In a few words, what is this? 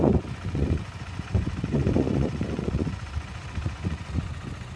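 motorcycle engine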